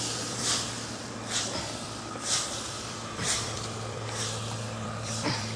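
Lingcod and sauce being tossed in a hot wok, about one sizzling swish a second, over a steady low hum.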